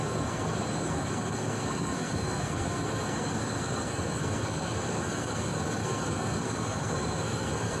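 Steady cockpit noise of a Cessna Citation Mustang in flight: rushing airflow and its twin Pratt & Whitney PW615F turbofans, with a thin high whine running through it.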